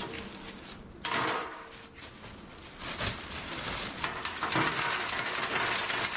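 Lumps of charcoal poured from a plastic sack into a steel grill box, clattering and rattling against the metal and each other. Short spills at first, then a continuous pour from about three and a half seconds in.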